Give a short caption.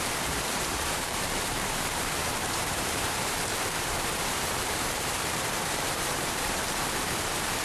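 Heavy rain falling steadily in a downpour, a dense even hiss of drops on the ground and vehicles.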